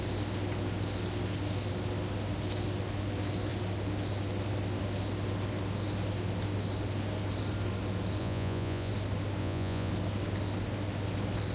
Recorded outside my window with my new Zoom IQ7 with IPhone SE2020. Bells of the Benedictine Abbey a few blocks away ring, then bells from another church join in. A few seconds after they stop you can hear some sort of mobile machinery approaching in the distance, and cars going by in the distance.
Atchison, bells, bird, blue-jay, church-bells, field-recording, small-town